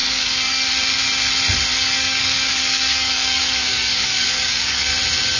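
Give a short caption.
Small electric motor of a model tyre truing lathe running steadily, belt-driving a pair of model car wheels whose rubber tyres are pressed down onto abrasive paper and ground down. A steady whine with a hiss over it.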